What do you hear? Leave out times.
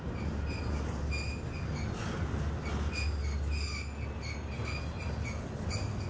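Double-stack intermodal freight train rolling past with a steady, heavy rumble of wheels on rail.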